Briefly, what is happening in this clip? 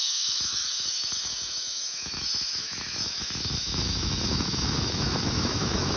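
Compressed air hissing steadily through a cylinder leak-down tester into a cylinder of a Deutz diesel engine with low compression.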